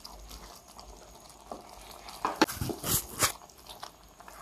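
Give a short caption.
Wooden spatula stirring wet sprouted moth beans and coconut-onion paste in a kadhai.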